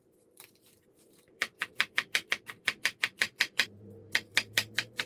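Chef's knife shredding cabbage thinly on a wooden cutting board: quick, even strokes, about five a second, that begin about a second in after a little quiet handling.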